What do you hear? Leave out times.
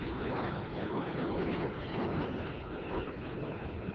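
A-10 Thunderbolt II's twin TF34 turbofan engines: a steady jet roar with a high fan whine that slowly slides down in pitch as the aircraft passes and draws away.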